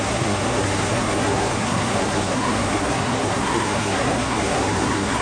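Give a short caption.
Steady, loud mechanical drone of commercial kitchen fans, with a low hum under an even rush of air.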